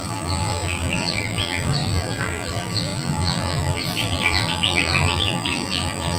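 Birds chirping in quick series of short notes, busiest about three and a half to five and a half seconds in, over a steady thin high insect drone and a low rumble of wind.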